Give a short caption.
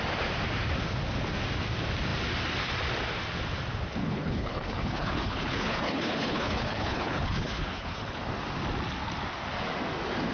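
Ocean surf breaking on a rocky shore, with wind buffeting the microphone.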